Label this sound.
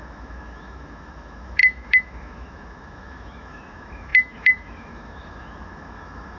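clinks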